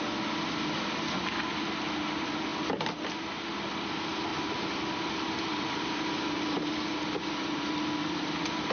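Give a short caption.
Hyundai crawler excavator's diesel engine running steadily under hydraulic load, with scattered knocks and cracks of old wooden dock boards as the bucket grips and pulls a dock section up out of the water.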